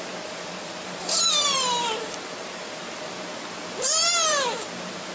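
Domestic cat meowing twice: the first meow, about a second in, falls in pitch; the second, about three and a half seconds in, rises and then falls.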